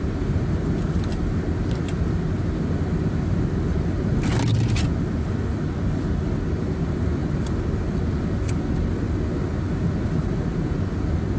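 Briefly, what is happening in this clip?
Steady low rumble from inside a car with its engine running in the rain.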